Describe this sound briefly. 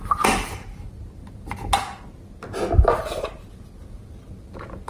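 Plastic containers and small toppings being handled over a tray of slime: irregular clicks, taps and short rattles as foam cubes are tipped out of a plastic case and jars are picked up.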